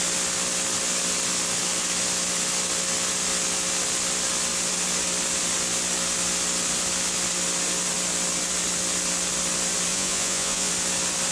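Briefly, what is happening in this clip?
Steady electrical mains hum with a stack of overtones over an even hiss, unchanging, with no crowd or commentary sound: the programme audio has dropped out, leaving only line hum.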